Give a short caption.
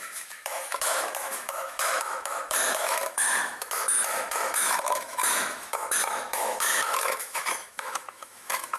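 Combination pliers used as a hammer, tapping nails into a small wooden box.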